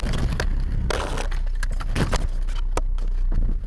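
A car collision heard from inside the car: a sudden crash, then a few seconds of glass and loose debris clinking and rattling over a low road and engine rumble. The noise drops away near the end.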